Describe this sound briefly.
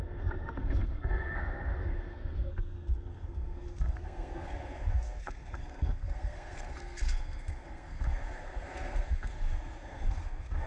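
Small Mercury 9.9 outboard motor running on a jon boat, mixed with wind buffeting the microphone and water splashing against the hull.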